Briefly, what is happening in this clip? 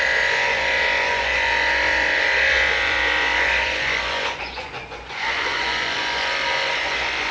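Cordless electric dog clippers running with a steady motor whine as they cut through a dog's coat.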